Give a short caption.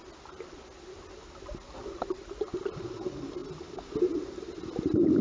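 Underwater sound through a camera's waterproof housing.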